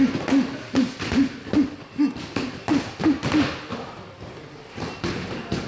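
Punches landing on boxing focus mitts in a quick run of thuds, about three a second, then a short pause and a few more hits near the end.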